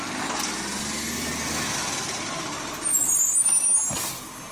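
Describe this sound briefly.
Side-loading garbage truck's diesel engine running and revving up and down as it pulls from bin to bin, with several sharp air-brake hisses.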